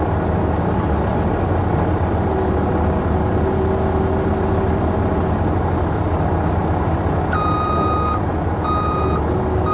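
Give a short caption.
CAT 966H wheel loader's diesel engine working hard while loading a truck trailer.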